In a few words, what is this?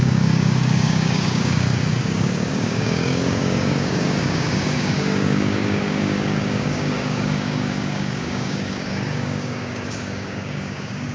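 vehicle engine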